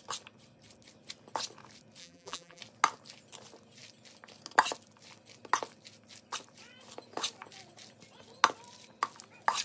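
Metal tablespoon stirring chicken salad in a stainless steel mixing bowl, clinking and scraping against the bowl's side in sharp, irregular knocks roughly once a second.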